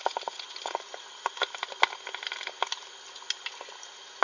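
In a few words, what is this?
water tap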